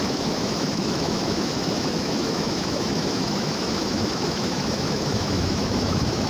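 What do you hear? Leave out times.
Waterfall: a steady, unbroken rush of falling water, even in level throughout.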